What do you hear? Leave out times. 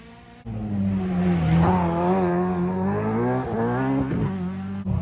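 Ford Escort Mk2 rally cars taken hard through a tight junction one after another. Each engine note drops on braking and climbs again as the car powers out, with tyres squealing as the cars slide. The sound breaks off sharply several times where one car's pass gives way to the next.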